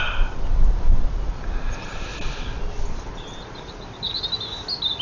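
A low rumble, loudest in the first three seconds, then a small bird chirping and twittering near the end.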